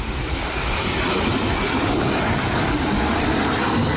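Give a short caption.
Twin-engine jet airliner at takeoff thrust: a steady jet roar as it races down the runway, rotates and lifts off.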